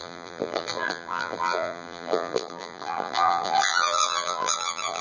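A rubber squeaky dog toy squeaking in short, repeated squeaks as a dachshund puppy carries and mouths it. The squeaks come sparsely at first and grow thicker and brighter in the last second and a half.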